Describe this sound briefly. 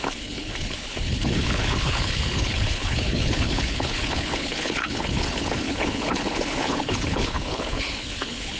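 Mountain bike ridden fast down a rooty dirt trail: tyres rolling over dirt and the bike rattling, with many sharp knocks over roots and bumps.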